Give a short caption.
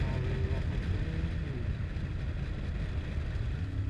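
Motorcycle engine running at road speed under the rider, with wind rush over the bike. The engine note holds steady.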